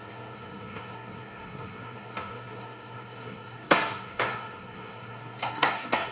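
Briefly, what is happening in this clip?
Ceramic plates knocking on the dining table and against each other as a plate is moved and set down.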